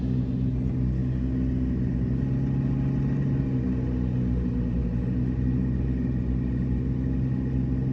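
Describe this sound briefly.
Snowmobile engine running steadily, heard from the rider's seat, its pitch dropping briefly and coming back up a few times.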